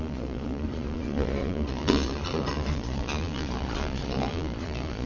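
Steady low rumble of indoor background noise with a few light clinks and knocks, the sharpest about two seconds in.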